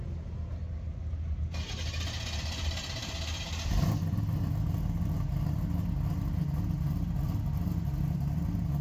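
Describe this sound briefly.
The 1967 Camaro SS drag car's engine being started.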